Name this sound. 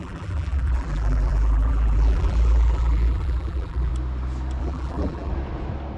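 wind noise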